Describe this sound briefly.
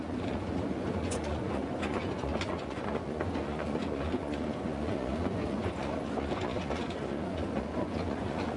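Narrow-gauge train running, heard from on board: a steady rumble of wheels on the rails with frequent short clicks and clacks.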